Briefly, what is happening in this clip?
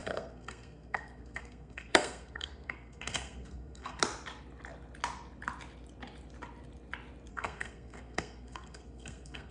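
A Belgian Malinois chewing a beef rib bone: irregular sharp crunches and cracks of bone between its teeth.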